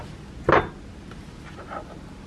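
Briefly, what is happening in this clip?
Frozen blueberries pattering and rattling as they pour into a stainless steel mesh sieve.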